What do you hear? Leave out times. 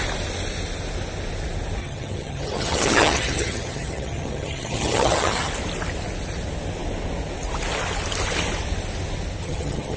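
Small waves lapping at the shore of a calm sea.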